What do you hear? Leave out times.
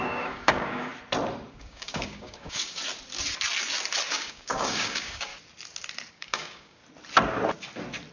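Hammer blows on nails and long wooden boards knocking and clattering as they are handled and set up, many sharp irregular impacts.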